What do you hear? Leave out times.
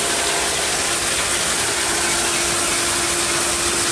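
Filter pump running during a backwash, with a steady hum over the rush of waste water spraying out.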